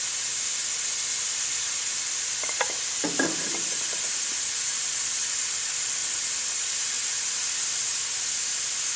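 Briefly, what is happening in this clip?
A steady hiss.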